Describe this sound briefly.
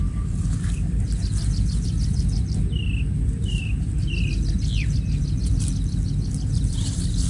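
Outdoor field ambience: a steady low rumble and a fine pulsing insect trill.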